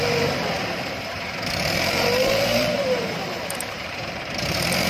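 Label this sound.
tractor engine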